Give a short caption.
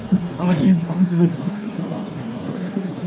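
Steady high-pitched drone of insects.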